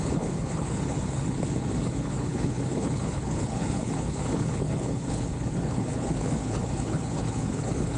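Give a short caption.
Steady running noise of a moving vehicle, a low even rumble with some wind noise and no change in pitch.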